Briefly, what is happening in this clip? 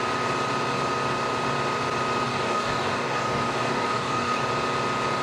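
Milling machine running a 1.5-inch face mill with aluminum inserts across an aluminum block, a steady machine whine with a strong high tone throughout as the table feeds the work past the cutter.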